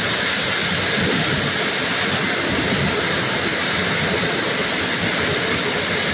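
Steady rushing noise, even from low to high pitch, with no separate events in it.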